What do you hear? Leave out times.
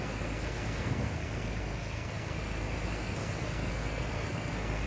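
Steady low drone of a sand dredger's engine and pump, with a jet of sand-and-water slurry gushing from the discharge pipe and splashing into the barge's hold.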